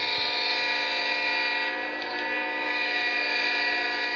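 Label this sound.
train horn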